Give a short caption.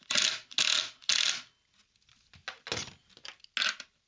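Hands handling tools and a guitar on a table: short bursts of scraping and rustling in clusters.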